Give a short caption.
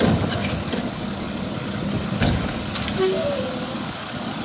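Mack LEU garbage truck's diesel engine running while the Curotto-Can's hydraulic arm dumps a trash cart and lowers it back to the curb, with repeated clattering and banging of the cart and falling trash.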